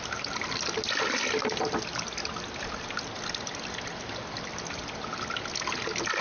Salvinsac, Mecanic fountain
France, Lozere, fountain
France, 23 July 2007, 23:56